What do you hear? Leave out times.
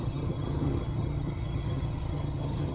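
Motorcycle engine running under way with wind noise on the handlebar microphone, steady throughout.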